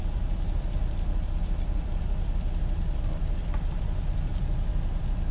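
Steady low rumble of a semi truck's diesel engine idling, heard from inside the cab, with a few faint light clicks of a serving spoon.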